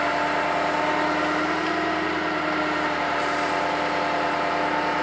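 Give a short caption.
The 6.0-litre diesel engine of a 2004 Ford F550 bucket truck running steadily, with an even whine on top, while the hydraulic aerial boom moves the bucket.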